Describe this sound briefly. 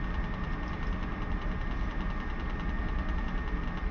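Inside a JNR 113 series electric train pulling slowly into a station: a steady rumble of the wheels and running gear with a thin high tone held throughout.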